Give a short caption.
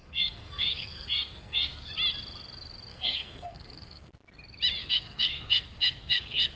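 Songbirds calling: repeated short high whistled notes mixed with quick falling chirps.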